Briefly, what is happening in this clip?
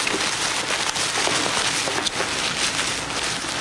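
Dense, continuous crackling and rustling of recyclable packaging and paper being crumpled and worked by hand, growing busier and louder at times.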